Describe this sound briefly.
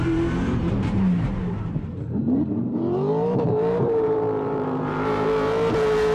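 A drift car's engine revving hard, its pitch climbing and dropping again and again through a drift run, over the wide hiss and squeal of sliding tyres.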